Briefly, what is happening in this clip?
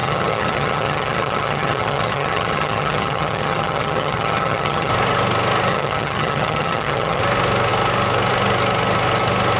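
A steady, unchanging hum with a constant hiss over it, with no separate bangs or other events.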